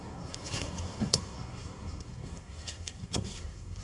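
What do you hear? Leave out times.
A hand tool working a hose clamp off a heater hose: scattered light clicks.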